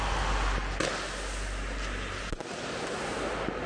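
Ground-launched fireworks firing: a loud steady rushing with sharp cracks, easing off about two seconds in, then a few scattered pops.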